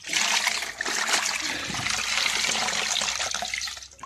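A cloth being squeezed and wrung out in a plastic bucket of brown wash water, the liquid pouring and splashing steadily back into the bucket. The splashing stops shortly before the end.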